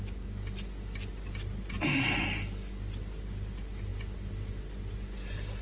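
A sponge dabbing acrylic paint through a plastic stencil onto a canvas board: faint, irregular light ticks and taps, with one louder short scuffing sound about one and a half seconds in.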